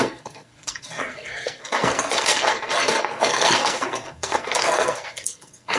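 Rustling and light clattering as a tangled bundle of copper-wire solar string lights and their stakes is handled and pulled out of a cardboard box, in irregular bursts with a short burst near the end.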